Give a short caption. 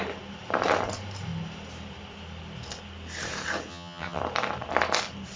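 Small cut rubber eraser pieces being scooped up by hand off a wooden board.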